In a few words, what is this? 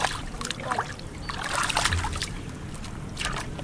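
water splashing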